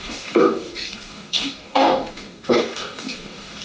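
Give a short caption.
Stacked heavy plates and a vase knocking and clinking as they are handled: four sharp knocks.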